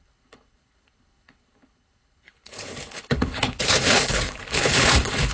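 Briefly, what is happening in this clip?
Plastic bread bag and foil butter wrapper crinkling and rustling, with short clicks and knocks as slices go into a pop-up toaster and a knife cuts butter on a wooden board.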